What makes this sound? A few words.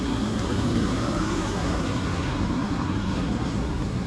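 engine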